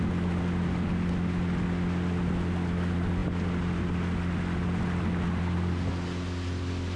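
Boat motor running steadily with an even low hum, dropping slightly in level about five and a half seconds in.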